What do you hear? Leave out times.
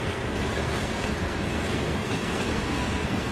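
Union Pacific ballast hopper cars rolling past close by, wheels clattering on the rail with a heavy rumble.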